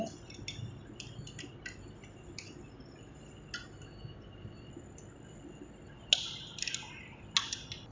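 Small metal clicks and clinks as a spanner and steel nuts knock against a vacuum contactor's steel frame: light scattered ticks at first, then a handful of sharper clinks in the last few seconds.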